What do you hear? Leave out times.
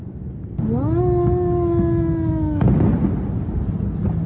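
Distant fireworks going off, with several sharp bangs.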